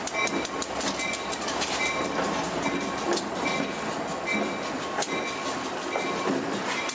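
Freight train passing close by: the New England Central's diesel locomotives, including a GP38, go by and give way to boxcars, with steady rolling noise and sharp clicks of wheels over rail joints. A bell rings steadily, about once a second, and fades out near the end.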